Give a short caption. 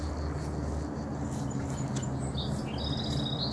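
Small birds chirping and trilling, over a steady low hum.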